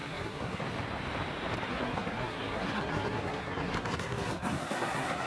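Gusty wind buffeting the microphone over the steady noise of an Airbus A380's four jet engines on short final, just before touchdown.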